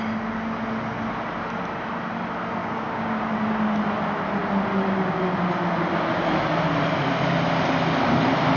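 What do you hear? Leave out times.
Fire engines and an ambulance driving past in traffic: heavy diesel engines and tyre noise.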